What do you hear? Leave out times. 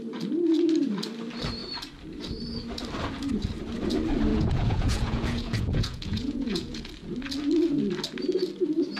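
Racing pigeons cooing over and over, several birds overlapping.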